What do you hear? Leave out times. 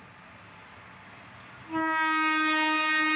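Indian Railways WAP-4 electric locomotive approaching with its running noise slowly growing.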